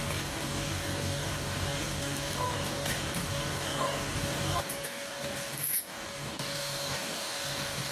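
A machine running with a steady hum; its deep part drops away suddenly about four and a half seconds in, and a high steady tone comes in near the end.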